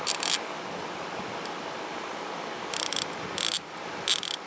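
Vintage Plumb 24-tooth hand ratchet, freshly cleaned and lightly oiled, being worked back and forth: its pawl clicks over the gear in fast rattling runs. Several crisper, louder bursts of clicks come mostly in the last two seconds.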